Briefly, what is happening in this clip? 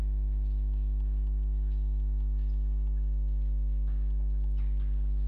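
Loud, steady electrical mains hum at about 50 Hz with many overtones, an interference hum in the recording. A few faint knocks come through underneath.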